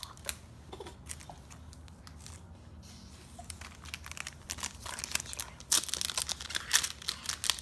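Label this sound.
foil wrapper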